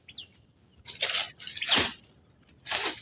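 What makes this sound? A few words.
tearing leaves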